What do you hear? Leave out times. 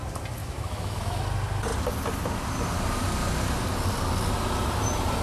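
Steady low rumble of road traffic, growing slightly louder.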